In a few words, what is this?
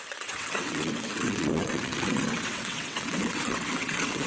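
rain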